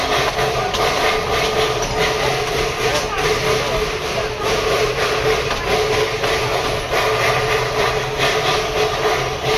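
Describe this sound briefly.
Narrow-gauge train running along the track, its wagons' wheels rumbling and clattering steadily on the rails.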